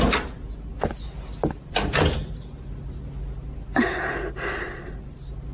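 A door being opened and shut, with a few sharp clicks and knocks and a short rush of noise about three and a half seconds in.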